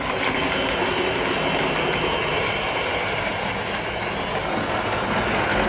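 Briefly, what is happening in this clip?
Hornby OO gauge BR Standard Class 2MT model steam locomotive running along the layout track: a faint steady whirr of its motor and wheels, with a few light clicks.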